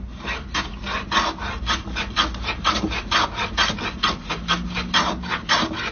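Hand plane with a freshly sharpened blade taking short, quick strokes across the top of a wooden block against the grain, about four strokes a second. It cuts smoothly, the sign that the blade is sharp.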